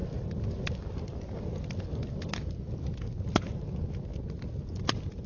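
Wood fire burning: a steady low rumble of flames with scattered sharp crackles and pops from the burning wood, about five clear ones, the loudest nearly three and a half seconds in.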